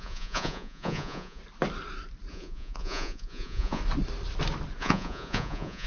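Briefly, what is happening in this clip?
Footsteps and scuffs on stone in a cramped underground passage.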